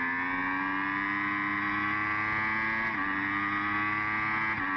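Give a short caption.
Sport motorcycle engine at track pace, heard from an onboard camera with wind rushing over the microphone.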